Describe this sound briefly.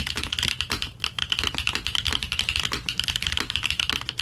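Fast typing on a Qwertykeys Neo65 mechanical keyboard in gummy O-ring mount with a carbon fiber plate and no foam, fitted with Neo linear switches and GMK keycaps. It makes a continuous patter of keystrokes with a few brief pauses. The sound is even, with no pinging or hollowness.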